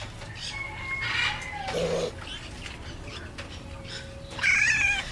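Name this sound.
swan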